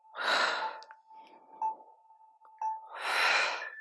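A woman breathing hard during a fast squat exercise: two loud breaths, one about half a second in and one near the end. A faint steady tone sounds between them.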